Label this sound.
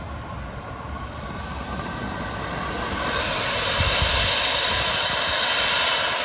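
jet turbine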